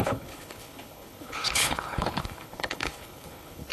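Handling noise inside a car trunk: a brief rustle, then a run of sharp clicks and knocks, three in quick succession about three seconds in and one more near the end.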